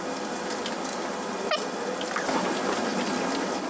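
A single short, high squeak about halfway through, over quiet room tone with a few faint clicks.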